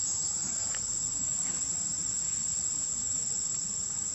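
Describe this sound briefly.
Steady high-pitched insect chorus of crickets or cicadas, with faint short chirps now and then.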